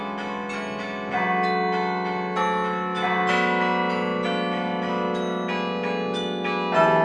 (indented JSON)
{
  "title": "Lieu-dit Les Pres Du Roy, Le Quesnoy, France - Le Quesnoy - Carillon",
  "date": "2020-06-14 10:00:00",
  "description": "Le Quesnoy - Carillon\nMaitre Carillonneur : Mr Charles Dairay",
  "latitude": "50.25",
  "longitude": "3.64",
  "altitude": "132",
  "timezone": "Europe/Paris"
}